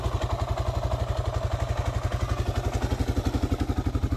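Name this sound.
motorcycle engine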